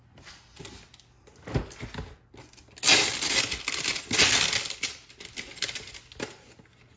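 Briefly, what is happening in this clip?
Slotted spatula scraping and knocking against a stainless frying pan and a ceramic plate as pasta is lifted out and served.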